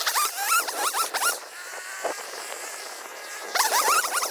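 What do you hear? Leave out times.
Poulan Pro PR5020 50cc two-stroke chainsaw limbing a felled tree: the engine revs up in four short bursts as the chain cuts through branches, dropping back to a steady buzzing idle between cuts.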